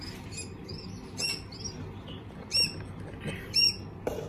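Newly hatched quail chick peeping: short high-pitched peeps, the three loudest about a second apart, with fainter ones before them. A soft knock near the end.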